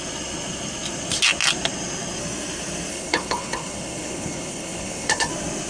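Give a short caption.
Stainless steel camp cups and a Jetboil cup clinking and knocking against each other and the metal tailgate table, over a steady faint hiss.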